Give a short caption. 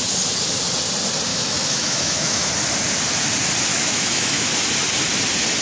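Waterfall pouring into a rocky plunge pool.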